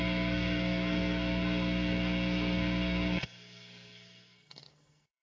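Amplifier humming steadily with mains hum, then cutting off suddenly with a click about three and a half seconds in. A fainter hiss fades away over the next second, with a couple of faint ticks near the end.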